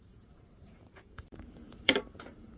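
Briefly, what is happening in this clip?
Scattered clicks and knocks of hands handling an A3 DTF printer (a converted Epson printer).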